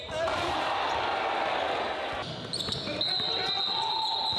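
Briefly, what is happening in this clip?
Live basketball game sound in a school gym, in short edited cuts: a basketball bouncing on the hardwood floor, mixed with voices and crowd noise echoing in the hall.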